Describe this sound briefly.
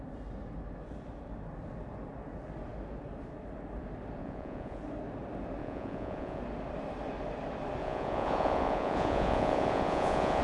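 Toronto subway T1 train pulling into an underground station.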